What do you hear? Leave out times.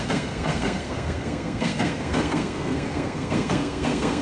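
JR E217-series electric train pulling out and accelerating past the platform.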